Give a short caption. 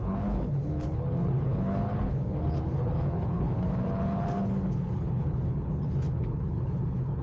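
Mercedes-AMG A35's turbocharged four-cylinder engine pulling hard in Sport Plus mode, heard from inside the cabin: the engine note climbs in pitch several times as it accelerates through the gears, over a steady loud low drone of engine and road, with occasional short sharp cracks.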